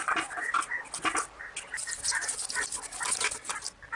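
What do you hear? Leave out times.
Scattered clicks, knocks and scrapes of a screwdriver and rusty metal parts as an old pedestal fan's motor is taken apart by hand.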